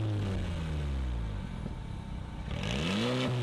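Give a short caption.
Mercedes-Benz GLA250's turbocharged 2.0-litre four-cylinder blipped from idle through a valved catback exhaust and catless downpipe.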